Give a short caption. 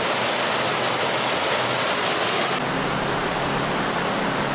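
Steady rushing of a waterfall.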